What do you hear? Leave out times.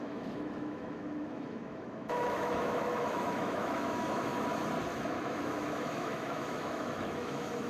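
Pilatus Railway cog railcar passing close by: a dense rumble and clatter of wheels and pinions running on the Locher rack.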